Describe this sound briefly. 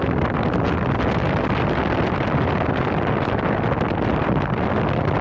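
Steady wind buffeting the microphone of a camera on a moving car, over the car's road noise.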